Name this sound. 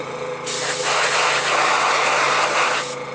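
airbrush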